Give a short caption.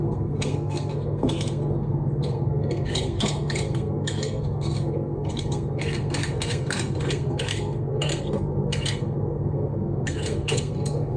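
Kitchenware being handled: many irregular clinks and taps of dishes and utensils, over a steady low hum.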